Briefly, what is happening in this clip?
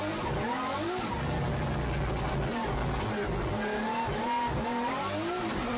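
Toyota GR86 D1GP drift car heard from inside the cockpit, its engine revving hard, the pitch climbing, holding and dropping again and again through the drift run. Tyres squeal and skid under it.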